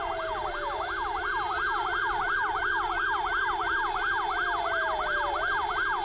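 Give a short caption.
Vehicle sirens sounding together as the signal for a minute of silence.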